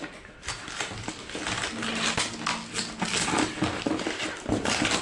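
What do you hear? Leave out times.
Paper and cardboard handling: a printed address sheet is laid on a cardboard box, smoothed down and fixed with packing tape.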